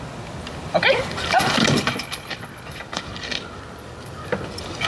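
A dull knock of a dog jumping into a travel crate in an SUV's cargo area, followed by a few light clicks and rattles as the crate door is shut and latched.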